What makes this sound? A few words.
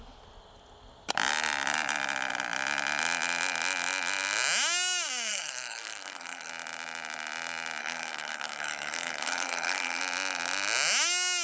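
model airplane engine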